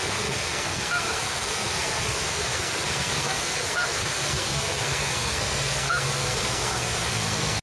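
Steady rushing noise with a low rumble under it, and a few short honking calls of waterfowl scattered through it. The rushing noise cuts off abruptly near the end, leaving a quieter background with a faint call or two.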